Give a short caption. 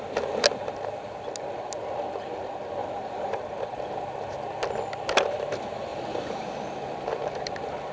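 Steady rolling road noise from a bicycle drafting close behind a box truck, heard through a bike-mounted camera, with frequent sharp knocks and rattles.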